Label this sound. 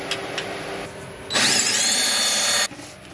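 power drill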